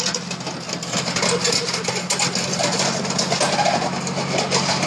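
Large tractor's diesel engine running steadily under load as it works a Hese grader blade over a gravel road, with irregular sharp crackles of gravel under the blade and tyres.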